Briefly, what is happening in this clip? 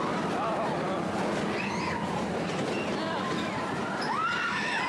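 Big Thunder Mountain Railroad mine-train roller coaster running along its track with a loud, steady rumble, heard from a seat on board. Riders' voices carry over it.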